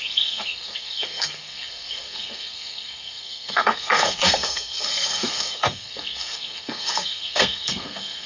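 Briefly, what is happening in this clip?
Irregular sharp knocks and taps, scattered singly and in short clusters.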